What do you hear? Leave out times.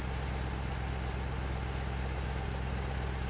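Engine of the Strizh-7 passenger boat running steadily.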